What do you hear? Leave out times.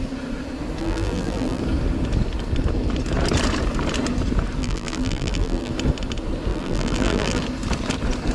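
Polygon Siskiu T7 full-suspension mountain bike riding fast down a dirt singletrack: a continuous rumble of knobby tyres on dirt and leaf litter.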